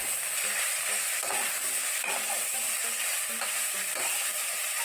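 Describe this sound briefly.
Beef liver, jiló and onion sizzling in an aluminium pot while a metal spoon stirs them, with short clicks and scrapes of the spoon against the pot.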